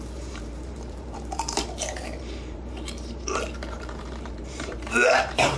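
A person eating a raw egg: faint scattered mouth and handling noises, then a short vocal noise from the throat about five seconds in.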